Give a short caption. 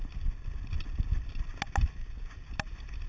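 Mountain bike rattling down a rough gravel and stone track at speed: a steady rumble of tyres and wind buffeting the camera microphone, broken by sharp, irregular clicks and clacks as the bike jolts over stones.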